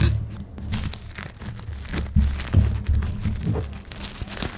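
Clear plastic shrink-wrap on a phone box being slit with a blade and peeled off, crinkling and tearing in irregular crackles, with low bumps from the box being handled.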